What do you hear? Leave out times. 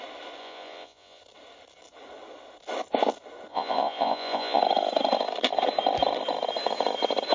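A portable shortwave radio's small loudspeaker hissing with static as it is tuned across the SW1 band between stations.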